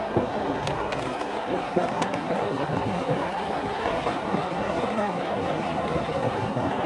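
Steady hum and rumble of a large container ship under way close by, with a few faint steady tones in it and wind buffeting the microphone.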